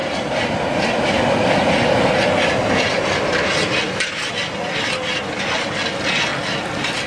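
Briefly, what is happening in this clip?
Chopped garlic frying in hot oil in a large iron kadai: a steady, crackling sizzle, with a metal spatula stirring and scraping in the pan.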